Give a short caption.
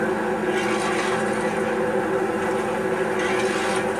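Steady mechanical drone made of several even tones.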